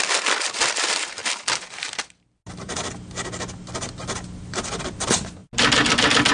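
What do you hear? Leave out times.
Fast, dense sharp clicking and tapping in spells.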